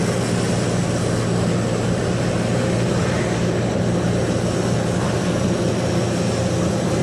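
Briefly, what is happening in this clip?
Brass HOn3 Ken Kidder Porter Mogul 2-6-0 model locomotive running on its track: a steady electric-motor hum with gear and wheel noise.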